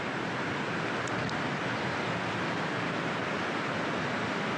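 Steady rush of flowing water, an even hiss-like wash at a constant level.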